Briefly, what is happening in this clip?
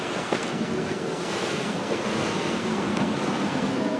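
Rough inlet surf.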